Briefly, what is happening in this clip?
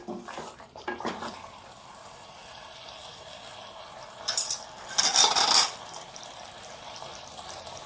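A wooden spatula stirs thick spinach-and-mutton curry in an aluminium pot, scraping.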